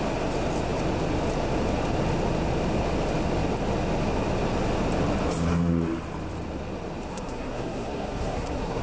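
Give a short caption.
Steady road and engine noise heard from inside a car driving in slow city traffic.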